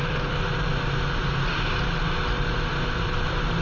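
Steady low hum with a constant hiss over it, with no distinct event.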